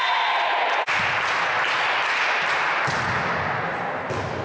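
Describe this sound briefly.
Volleyball rally in a gym: a series of sharp thuds as the ball is struck and hits the floor, echoing in the large hall, with players calling out.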